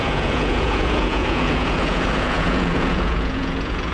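Heavy truck engines idling in stopped traffic: a steady low rumble with a rushing noise over it, and a brief hiss near the end.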